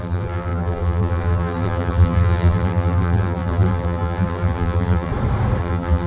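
Sydney Metro driverless Alstom Metropolis train heard from inside at the front, running through a tunnel: a steady low rumble of wheels on rail that swells over the first couple of seconds, then holds.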